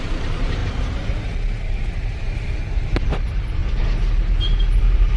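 Mahindra Bolero pickup driving, heard from inside the cab: a steady low engine and road rumble. A few light clicks or knocks come about three seconds in and again near the end.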